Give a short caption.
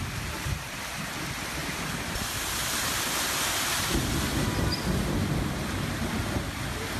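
Heavy rain and city traffic on a flooded street: a steady hiss of rain, with cars driving through standing water and wind buffeting the microphone.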